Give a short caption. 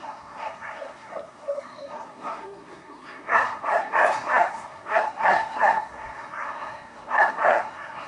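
Dogs barking at a distance in irregular runs of short barks.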